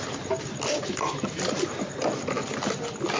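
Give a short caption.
Cardboard firecracker boxes being folded, pressed and handled by hand: irregular sharp taps, knocks and rustles.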